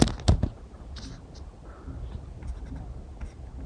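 A few computer keyboard keystrokes in the first second, then near silence with a few faint clicks.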